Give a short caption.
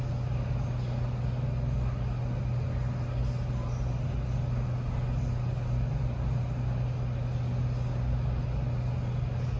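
A steady low electrical or mechanical hum with a faint hiss over it, unchanging throughout.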